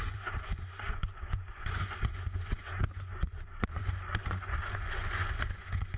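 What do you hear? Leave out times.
Skis sliding and scraping over snow, with a steady low rumble of wind buffeting the camera's microphone.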